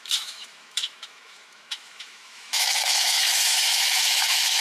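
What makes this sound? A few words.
sizzling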